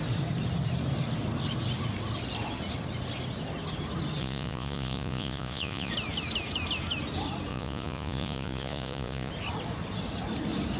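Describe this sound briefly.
Rural outdoor ambience: birds chirping and calling.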